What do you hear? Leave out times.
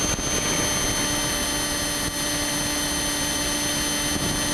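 Onboard sound of a radio-controlled model plane in flight: its motor and propeller running at a steady pitch, under a heavy rush of wind over the camera.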